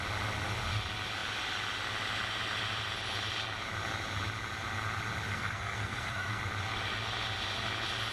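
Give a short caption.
Dominator gyroplane's engine and pusher propeller running steadily in flight, heard from the open cockpit with wind noise over it.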